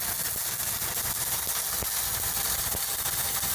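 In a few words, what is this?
welding arc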